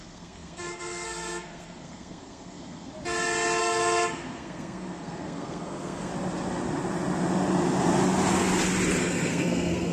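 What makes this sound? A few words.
bus horn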